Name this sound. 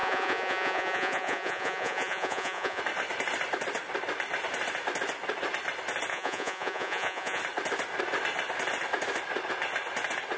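passenger train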